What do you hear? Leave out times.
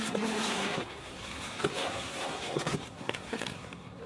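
Packaged snacks and food items rustling, scraping and knocking against each other and the cardboard as a box is rummaged through by hand.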